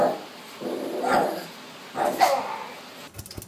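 A dog barking three times, about a second apart, the last bark sliding down in pitch; faint clicks follow near the end.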